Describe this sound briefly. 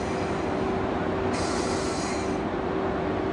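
EF81 electric locomotive standing still with its onboard equipment running, giving a steady hum with one held tone.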